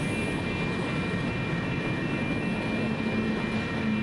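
Double-stack container freight train rolling past a grade crossing: a steady loud rumble with several high-pitched tones held over it.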